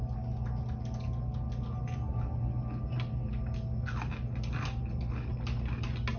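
Close-miked chewing and crunching of crispy curly fries, with sharper crackles crowding in during the second half. A steady low hum runs underneath.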